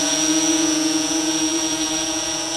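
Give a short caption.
Parrot ANAFI quadcopter drone's propellers and motors hovering with a steady high-pitched whine.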